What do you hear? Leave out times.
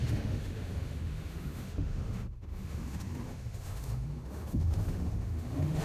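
A sheet of plain white paper being handled, bent and flexed close to the microphone.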